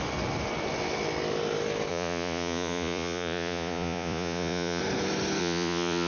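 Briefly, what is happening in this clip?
A procession of old two-stroke mopeds and small motorcycles, Jawa, Pionýr and Simson types, riding past one after another, many small engines buzzing at once.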